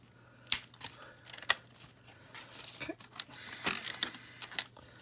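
Small hand nippers snipping through plastic fasteners that hold a doll to its packaging: several sharp separate clicks, with plastic crinkling in between.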